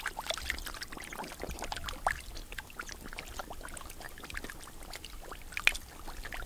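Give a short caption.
Many fish thrashing in a shallow muddy pool.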